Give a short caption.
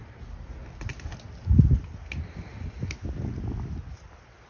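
Soft rustling and handling sounds as butterfly pea flowers are picked off the vine into a bowl.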